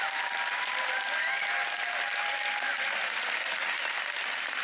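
Church congregation applauding in a large auditorium: steady, dense clapping from a big crowd.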